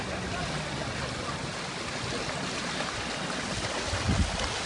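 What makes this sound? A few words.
wind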